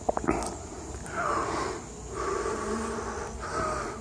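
Honeybees buzzing in flight, two faint passes that swell and fade, with a few light clicks in the first half-second.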